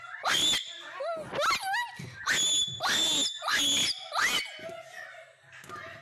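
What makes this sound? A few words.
screaming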